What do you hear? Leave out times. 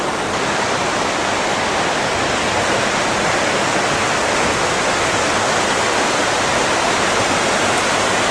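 Steady rush of floodwater in a normally dry rambla (gully) running as a river after torrential rain.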